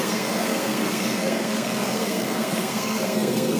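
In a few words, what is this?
hair clipper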